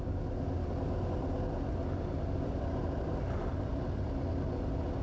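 Kawasaki ZX-10R's inline-four engine idling steadily while the bike stands still.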